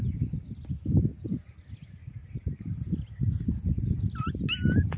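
Irregular footsteps and rustling on dry, weedy ground as someone walks with the camera, with faint bird and insect chirps behind. About four seconds in, a short wavering animal whine begins, its pitch rising and falling.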